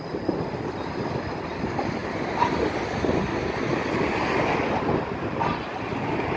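TTC Flexity Outlook streetcar pulling away from the stop and rolling off along the rails, a steady rumble mixed with street traffic, with a couple of short clicks. Wind buffets the microphone.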